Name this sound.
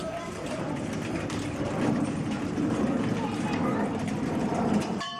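bells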